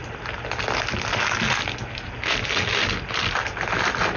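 Plastic bags of craft beads crinkling and rustling as hands rummage through bagged supplies, in irregular bursts that are busiest in the middle.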